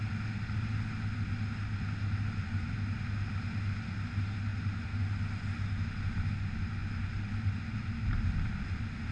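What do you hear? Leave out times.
Steady drone of a vehicle driving at road speed, picked up by an outside-mounted camera: engine hum, tyre noise on wet pavement and wind on the microphone.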